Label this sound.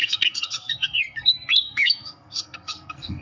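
songbird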